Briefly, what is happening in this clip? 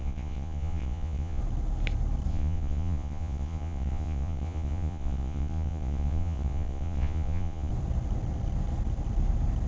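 Road noise heard from inside a moving car's cabin: a steady low rumble of tyres and engine at cruising speed.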